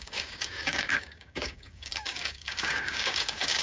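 Clear plastic zip-lock bag crinkling as small resin model parts are handled and put back into it, with a few light clicks in the first half as hard resin pieces are set down on a cutting mat.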